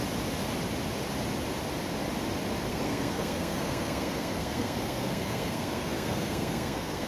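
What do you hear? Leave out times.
Steady rush of water flowing at a river lock, unchanging throughout.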